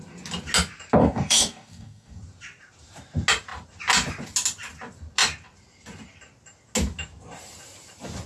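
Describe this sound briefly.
Hand-tool work on a bicycle crankset: scattered knocks and clanks of metal tools.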